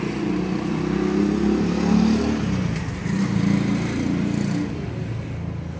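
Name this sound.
motorcycle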